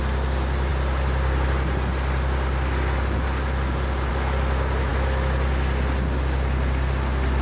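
A fishing boat's engine running steadily under way, a low steady drone, with the wake rushing and churning behind the stern.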